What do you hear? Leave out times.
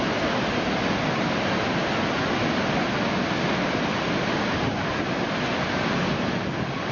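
McArthur-Burney Falls, a tall waterfall of many streams pouring off a cliff into a plunge pool, making a loud, steady rush of falling water.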